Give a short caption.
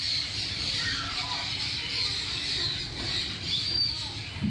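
A flock of caged parrots chattering with frequent squawks, a dense high-pitched chorus with short individual calls rising out of it.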